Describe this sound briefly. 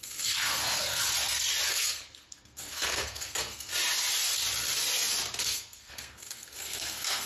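Plastic sheeting rustling in repeated bursts as plastic-wrapped clamping boards are pulled off a freshly glued plywood bulkhead.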